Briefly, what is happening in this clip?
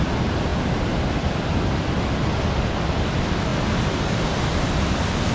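Steady, loud rushing of Bridal Veil Falls, a tall waterfall, together with the creek cascading over the rocks below it.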